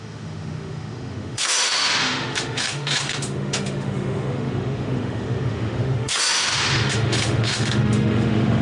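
Two suppressed rifle shots, about five seconds apart, from a Ruger American Ranch bolt-action in 300 AAC Blackout firing supersonic 125-grain ammunition, each followed by the metallic clicks of the bolt being worked. A low hum runs underneath.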